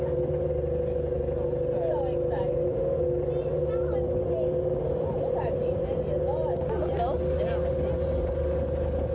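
Glass-bottom boat's motor running at a steady speed, a constant loud drone and hum with low rumble underneath, with faint voices over it.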